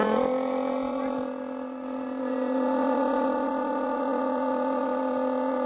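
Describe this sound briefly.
3D-printed miniature Thunderbolt 1003 siren model.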